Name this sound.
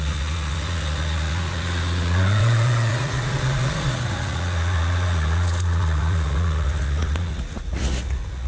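off-road vehicle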